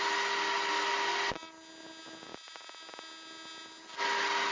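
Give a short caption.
AC TIG welding arc on aluminum from an HTP Invertig 221, a steady high-pitched buzz. It switches abruptly several times between louder and softer stretches.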